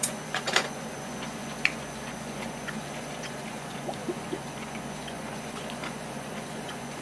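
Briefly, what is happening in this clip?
A glass carafe and a ceramic cup being handled.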